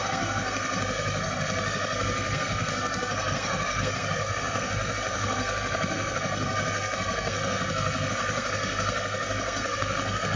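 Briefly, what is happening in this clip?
Excavator diesel engine idling steadily.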